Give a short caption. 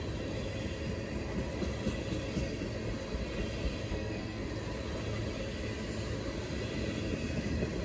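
Freight train rolling past.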